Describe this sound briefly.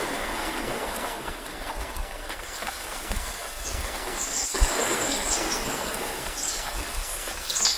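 Steady rush of water.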